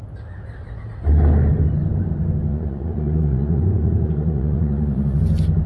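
A motor vehicle's engine running, coming in suddenly about a second in as a loud low rumble and then holding as a steady low hum.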